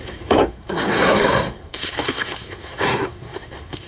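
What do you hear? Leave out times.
Metal stock handled on a steel workbench: a steel rod and a brass plate clinking and knocking against the bench top, in a dozen sharp hits with a few longer sliding sounds.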